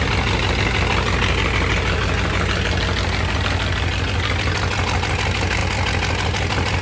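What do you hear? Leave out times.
Heavy diesel engine on a sand-loading bulkhead vessel running steadily and loudly, powering the dredge pump that pours sand slurry into the hold.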